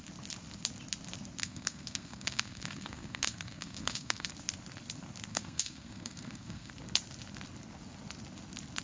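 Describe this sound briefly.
Campfire crackling, with irregular sharp pops over a steady low rush of flame.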